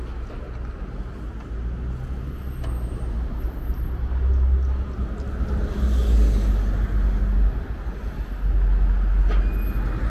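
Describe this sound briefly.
Street traffic noise: motor vehicles running nearby.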